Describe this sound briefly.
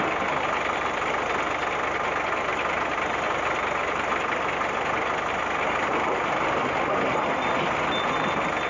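Remote-control toy road roller driving over loose gravel chips: a steady rumbling crunch that swells louder several times as it rolls.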